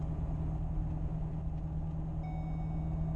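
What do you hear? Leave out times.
Inside the cab of a Ford F-250, the 6.7 Powerstroke V8 turbodiesel drones steadily at road speed, its pitch stepping up or down several times.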